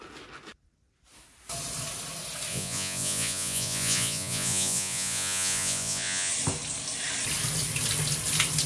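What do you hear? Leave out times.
A handheld shower head spraying water onto a dog in a shower stall, in two long stretches of steady spray with a quieter stretch between them.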